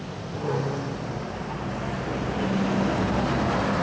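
Ferrari 458 Italia naturally aspirated V8s with Novitec aftermarket exhausts running at low, steady revs in slow traffic, with no revving. Street traffic noise grows louder in the second half.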